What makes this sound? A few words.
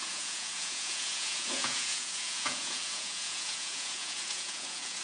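frying food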